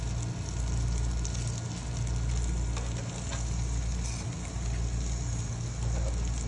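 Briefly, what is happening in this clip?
Hamburger patties sizzling on an electric indoor grill, a steady crackling fry with small pops, over a low pulsing hum.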